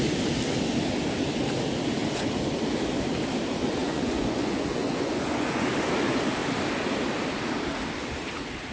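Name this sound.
ocean surf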